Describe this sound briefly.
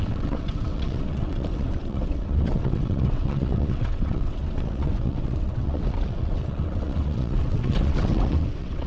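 Wind buffeting the microphone: a loud, uneven low rumble.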